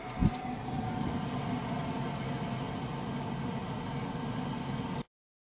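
Gas heater burning with a steady, rumbling hiss, with one loud low thump about half a second in; the sound cuts off abruptly about five seconds in.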